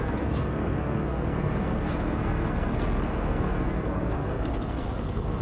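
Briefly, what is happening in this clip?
Paramotor engine and propeller droning steadily in flight.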